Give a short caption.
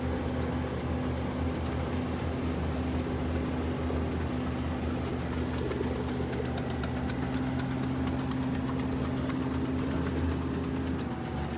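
Sherp all-terrain vehicle's diesel engine running steadily as its huge low-pressure tyres churn through a shallow stream, with water splashing.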